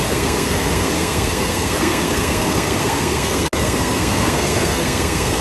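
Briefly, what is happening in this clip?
Steady rush of a small waterfall pouring into a pool, with faint shouts and voices of people in the water.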